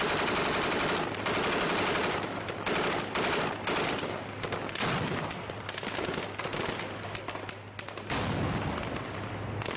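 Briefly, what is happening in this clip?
Repeated bursts of automatic machine-gun fire, some in long rapid strings, over the low steady drone of an armoured vehicle's engine.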